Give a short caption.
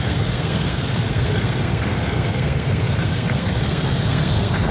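Lake water lapping and trickling over stones at the shoreline, under a steady low rumble of wind on the microphone.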